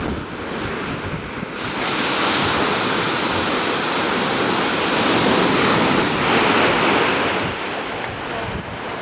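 Heavy surf breaking and washing up a sandy beach, a continuous rushing that swells about one and a half seconds in and eases near the end, with wind buffeting the microphone.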